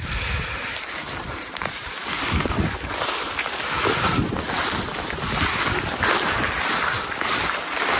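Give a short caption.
Footsteps through dense low shrubs and young spruce: continual rustling and swishing of brush against legs and clothing, with wind on the microphone.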